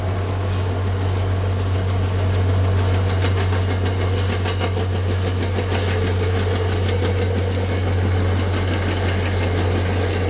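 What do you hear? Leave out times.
EMD F40PH-3C diesel locomotive hauling a commuter train past: a steady low diesel drone with rail and wheel noise.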